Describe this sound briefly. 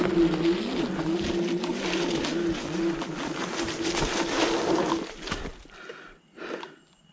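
Dragon GTR v2 electric scooter riding over rough ground: a steady motor whine under the noisy rumble and rattle of the ride.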